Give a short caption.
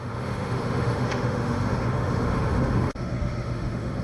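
Claas Lexion 670 TT combine harvester running steadily while harvesting barley, with a steady low hum under the machine noise.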